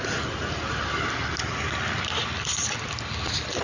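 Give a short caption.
Close-up eating sounds of a man working through a fried fish head by hand: wet mouth clicks, smacks and crunches of bone.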